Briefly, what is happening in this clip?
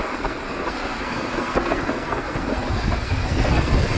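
Mountain bike riding down a dirt trail at speed: wind rushing over the bike-mounted camera's microphone, with steady trail noise beneath.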